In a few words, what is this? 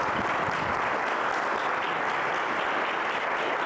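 applause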